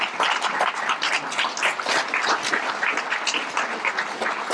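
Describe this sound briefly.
An audience applauding: many hands clapping together in a dense, continuous patter.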